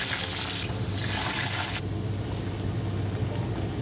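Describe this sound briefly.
Potatoes frying in hot oil in a pan.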